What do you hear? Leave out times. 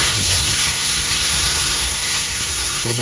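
Food sizzling in a small pan on a grill grate over an open campfire, a steady frying hiss while flames flare up from the pan.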